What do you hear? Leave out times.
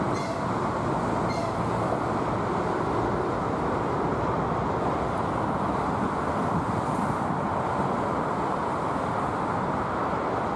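Electric passenger train rolling across a steel truss bridge: a steady rumble, with clusters of rapid wheel clicks over rail joints.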